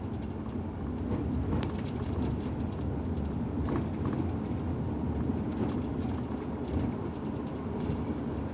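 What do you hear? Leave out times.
Steady low rumble of a coach's engine and tyres on the road, heard inside the cab, with occasional sharp ticks scattered through it.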